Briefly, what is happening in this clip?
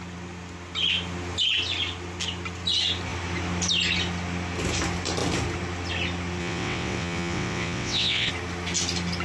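Budgerigar chicks in the nest chirping and begging: short, high chirps scattered throughout.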